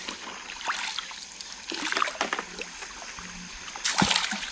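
Water sloshing and splashing, with small scattered knocks and a louder splash a little over three and a half seconds in.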